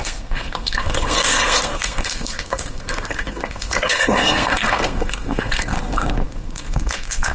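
Langoustine shells cracked and peeled apart by hand: a rapid, irregular run of sharp crackles and snaps.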